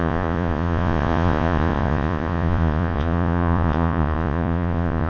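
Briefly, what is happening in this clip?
Steady city street traffic noise from passing road vehicles, with a few faint clicks.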